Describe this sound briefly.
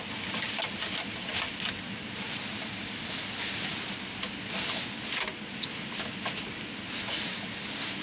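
A steady, even hiss.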